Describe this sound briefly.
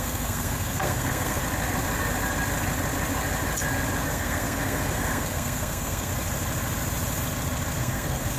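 A boom truck's diesel engine runs steadily, powering the truck-mounted crane as its hydraulic boom is worked.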